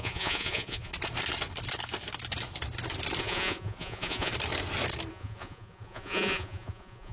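Foil trading-card pack wrapper crinkling and tearing as it is ripped open and the cards are pulled out, a dense run of crackly rustles for about five seconds. It then goes quiet apart from one short soft sound near the end.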